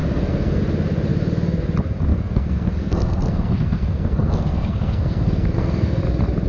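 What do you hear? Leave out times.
Go-kart engine running continuously, loud and steady in level, its pitch shifting up and down as the kart speeds up and slows around the track.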